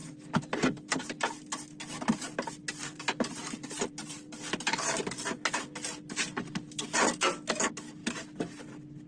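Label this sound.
diesel heater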